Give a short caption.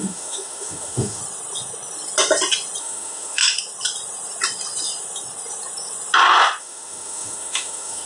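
Onions and tomatoes simmering in water in a stainless steel pot.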